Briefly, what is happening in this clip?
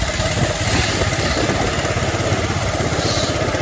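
Steady engine and road noise from a motorbike being ridden through narrow streets.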